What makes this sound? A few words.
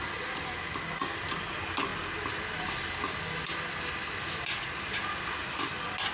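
frying pan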